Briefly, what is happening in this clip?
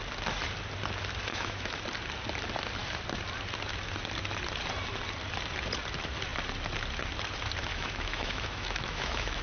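Steady rain falling on street surfaces, with frequent sharp, irregular drop impacts close by.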